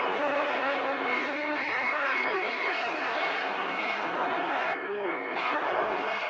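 CB radio receiver on channel 28 hissing with open-band static between transmissions, with several steady whistling tones at different pitches that come and go, typical of distant carriers beating against each other during skip. The upper hiss briefly drops out about five seconds in.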